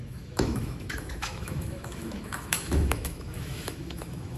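Table tennis rally: the celluloid ball clicking sharply off the paddles and table about twice a second, with a loud low thump about three seconds in.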